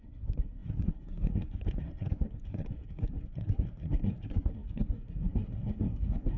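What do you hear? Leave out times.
A large dog running on grass, heard through a GoPro strapped to its harness: rapid, uneven thumps of its strides with the camera jolting in its mount.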